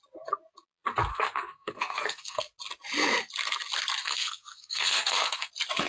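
Foil wrapper of a hockey trading-card pack crinkled and torn open by hand, in irregular bursts of rustling.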